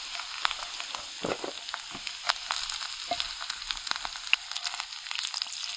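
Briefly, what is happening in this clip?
Food sizzling and spitting in a pan over a campfire.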